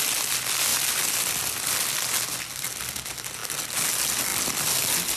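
Thin clear plastic produce bag crinkling as it is handled and a paper-wrapped fish is slid into it, louder about half a second in and again from about three and a half seconds in.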